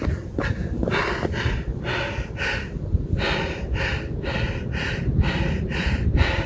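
A man panting hard and gasping for air, close to the microphone, right after running one kilometre at near two-hour-marathon pace, about 2:53. The quick breaths come about twice a second: he can't catch his breath.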